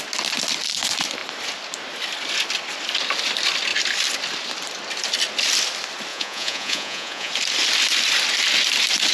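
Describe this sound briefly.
A small axe chopping dry dead branches for fire starter.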